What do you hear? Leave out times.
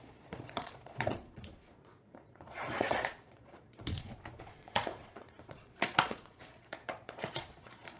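Trading-card pack wrapping crinkling and tearing in irregular bursts as packs are opened and the cards handled.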